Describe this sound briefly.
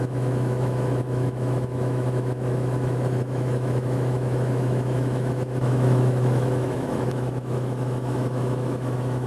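Cessna 162 Skycatcher's four-cylinder Continental O-200 engine and propeller droning steadily in level flight.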